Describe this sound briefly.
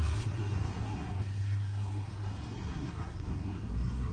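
Low, steady rumble of a motor vehicle's engine running nearby, with a few light clicks.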